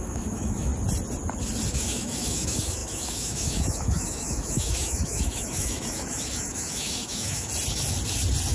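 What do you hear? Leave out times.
A charcoal stick laid flat and rubbed back and forth across sketchbook paper.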